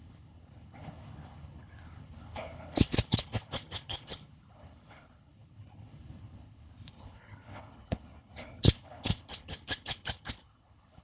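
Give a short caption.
Velvet-fronted nuthatch calling.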